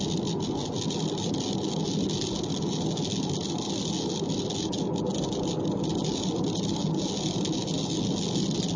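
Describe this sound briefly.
Steady engine and road noise heard from inside the cabin of a moving vehicle.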